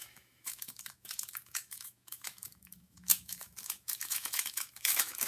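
Wrapper of a 2016 Panini Prizm trading-card pack crinkling in a run of short, sharp rustles as the pack is handled and torn open, loudest a little after five seconds in.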